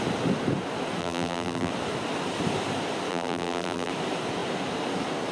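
Steady, even rushing outdoor noise with no distinct events.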